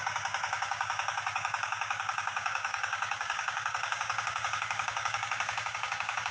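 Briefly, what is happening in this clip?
Two-wheel power tiller's single-cylinder diesel engine running with a rapid, even knocking beat as it hauls a trolley loaded with sacks.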